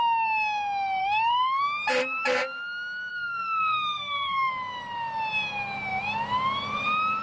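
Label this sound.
fire truck siren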